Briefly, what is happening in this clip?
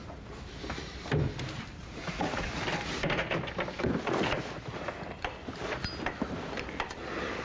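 Someone handling things at a desk: papers rustling and objects knocking and clunking.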